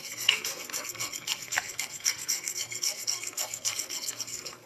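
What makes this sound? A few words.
whisk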